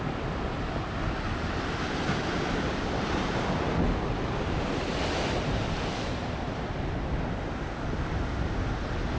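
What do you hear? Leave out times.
Ocean surf washing against black lava rocks.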